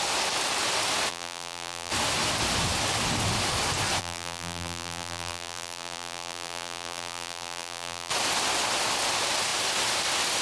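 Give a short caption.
Steady rain falling during a thunderstorm.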